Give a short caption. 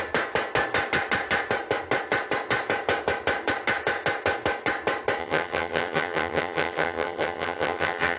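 Motor-driven mechanical power hammer striking red-hot steel held in tongs, forging a sickle blade.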